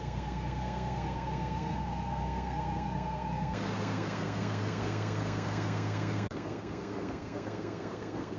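Tour boat's engine running, heard from on board: a steady drone with a high thin whine. The sound changes abruptly about three and a half seconds in to a heavier hum, and about six seconds in to wind on the microphone and water rushing in the wake.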